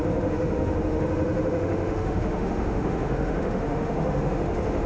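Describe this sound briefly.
Inboard engine of a wooden river passenger boat running steadily under way: a loud, even low rumble with a steady hum on top whose pitch drifts only slightly.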